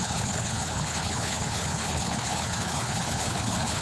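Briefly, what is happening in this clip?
Mini combine harvester engine running steadily under load while it harvests a crop.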